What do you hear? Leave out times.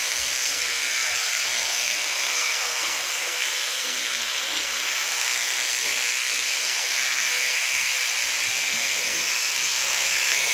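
Electric toothbrush running steadily in the mouth during brushing: an even, unbroken hissing buzz.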